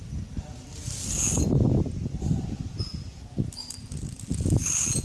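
Broken bangle pieces clicking and scraping against each other and the tiled floor as they are handled and picked up, with irregular dull knocks and two brief high clinks in the middle.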